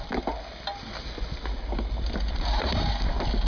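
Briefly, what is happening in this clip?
Mountain bike ridden along a dirt singletrack, heard from a camera on its seatpost: frequent clicks and knocks of the chain and frame rattling over the trail.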